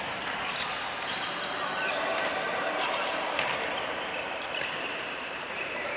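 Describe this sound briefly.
Badminton rackets striking shuttlecocks.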